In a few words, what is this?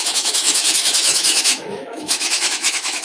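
hacksaw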